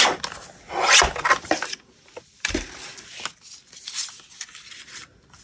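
Fiskars sliding paper trimmer cutting a piece of card: a short stroke of the blade along its rail right at the start and another about a second in, with a couple of knocks against the table. Then fainter paper rustling as the cut piece is handled.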